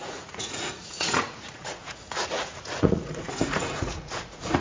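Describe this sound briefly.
Irregular metallic clinks and knocks as a car wheel is hung on the hub and its lug nuts are threaded on by hand, with a few heavier thumps among them.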